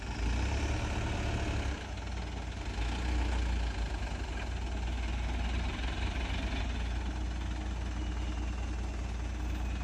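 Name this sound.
truck engine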